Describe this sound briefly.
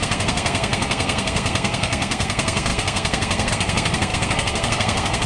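Engine-driven portable rice thresher running while threshing, with rice stalks being fed into its drum.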